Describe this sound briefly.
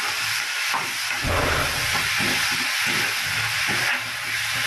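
A few sharp clicks of a spoon against a steel kadhai.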